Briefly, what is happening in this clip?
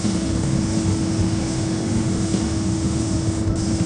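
Compressed-air paint spray gun hissing steadily as paint is sprayed onto motorcycle panels.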